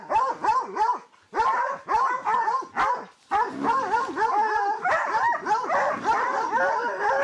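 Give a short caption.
Dogs barking and yelping frantically, almost without pause, as they bay at a jaguar they are fighting.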